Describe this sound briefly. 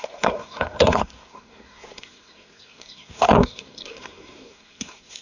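Dry bamboo strips rustling and clicking as they are bent and woven around a bamboo tube by hand.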